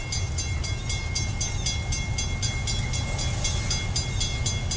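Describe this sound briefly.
Railroad grade-crossing bell ringing in rapid, evenly spaced strokes as the crossing warning activates for an approaching train, over a steady low rumble.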